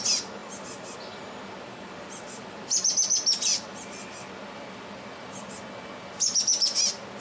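Chestnut-backed chickadee calling: three short bursts of rapid, high-pitched notes, a little under a second each, about three and a half seconds apart. The first starts right at the beginning, the next about three seconds in, and the last about six and a half seconds in.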